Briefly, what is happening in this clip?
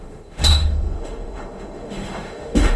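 A wooden coop door with wire screening being opened and handled.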